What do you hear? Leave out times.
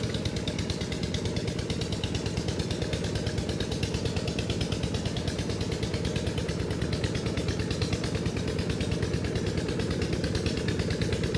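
Two-wheel walking tractor's single-cylinder diesel engine running steadily under load as it pulls cage wheels and a plow through a muddy paddy, with a fast, even beat.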